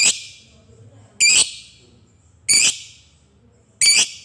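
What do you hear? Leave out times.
Lovebird calling. It starts with spaced sharp ticking chirps that quicken.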